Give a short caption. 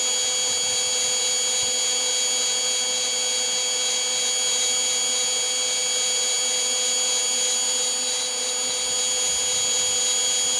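Electric hot-air blower of a homemade roaster running steadily: a constant rushing with several steady whining tones over it.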